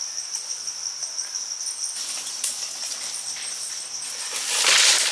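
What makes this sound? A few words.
insects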